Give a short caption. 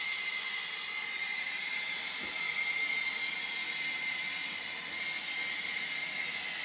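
Hose-fed soldering torch burning with a steady hissing roar and a constant high whistle, heating a copper water-pipe fitting for sweat soldering.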